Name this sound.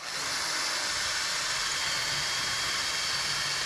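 power drill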